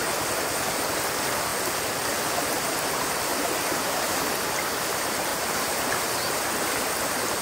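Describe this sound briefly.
Steady rushing water noise.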